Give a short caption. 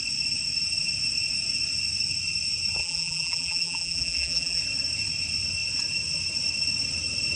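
Steady, unbroken high-pitched insect chorus.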